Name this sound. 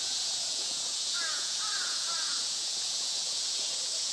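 crow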